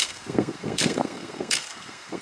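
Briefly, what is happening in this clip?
Steady wind rumbling across the microphone on an exposed hilltop.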